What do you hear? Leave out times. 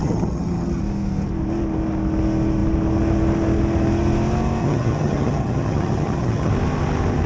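A dirt-track sportsman race car's V8 engine running hard, heard from inside the cockpit.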